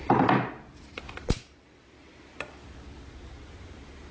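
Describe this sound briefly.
Glass candle jar and its glass lid being handled.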